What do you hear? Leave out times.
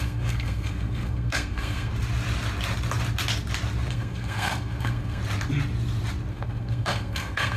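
Handling noises from repotting orchids: small plastic containers and loose potting medium being handled.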